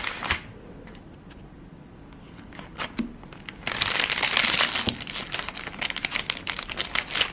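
Knife cutting through a thick baked chickpea chocolate-chip cookie on baking parchment: crunchy crackling of the crust with crinkling paper. A short burst comes at the start, then after a quiet pause a longer stretch of dense crackling from about halfway to near the end.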